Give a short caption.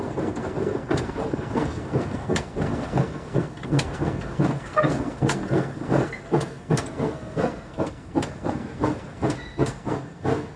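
A 1927 Vulcan 0-4-0T steam tank locomotive working.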